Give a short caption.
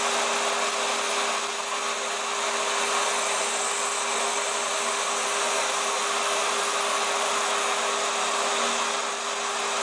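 Small hobby CNC router milling Depron foam: its spindle motor running steadily while a vacuum cleaner hose sucks away the foam chips, a steady whirring hiss with a constant low hum.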